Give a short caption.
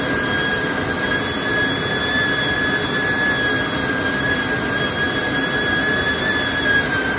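AC Infinity 10-inch inline duct fan rushing air.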